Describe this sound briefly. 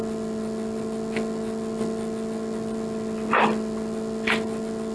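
Steady electrical hum with a low tone and its overtones.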